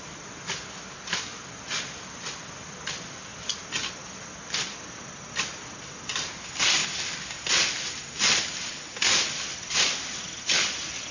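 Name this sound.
machete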